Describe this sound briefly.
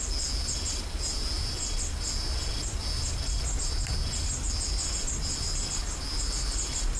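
Insects stridulating in a steady chorus of rapid, evenly repeated high chirps, over a low rumble.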